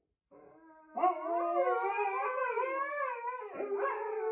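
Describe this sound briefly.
Two Alaskan Malamutes howling together in long, wavering howls.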